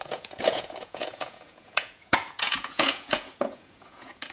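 Metal Blu-ray Steelbook case being opened and handled: an irregular run of sharp clicks and taps with scraping of metal and plastic, the loudest clicks in the middle.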